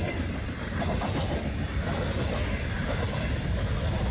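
Freight cars of a long manifest train (tank cars, a boxcar and covered hoppers) rolling past close by, their steel wheels making a loud, steady rumble and rattle on the rails.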